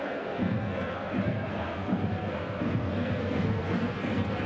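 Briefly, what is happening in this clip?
Football stadium crowd noise from a match broadcast: a steady hum of many voices.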